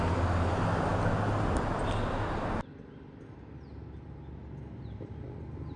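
Motorcycle engine running under a loud rush of wind noise. About three seconds in this cuts off abruptly to a much quieter, steady low engine hum.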